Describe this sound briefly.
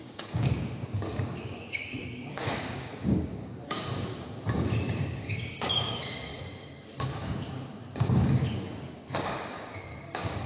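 Badminton rally.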